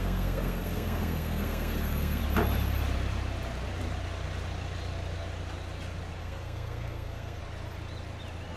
São Félix, Bahia, Brazil - De baixo da Ponte Dom Pedro I
Gravei este áudio numa manhã embaixo da ponte de metal que liga Cachoeira a São Félix, capitação entre a ponte e o rio.
Gravado com o gravador Tascam D40
por Ulisses Arthur
Atividade da disciplina de Sonorização, ministrada pela professora Marina Mapurunga, do curso de cinema e audiovisual da Universidade Federal do Recôncavo da Bahia (UFRB).